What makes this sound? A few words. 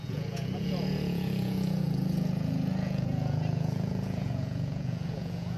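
vehicle engine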